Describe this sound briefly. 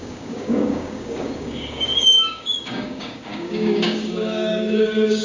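Soundtrack of a short art film played back in a room.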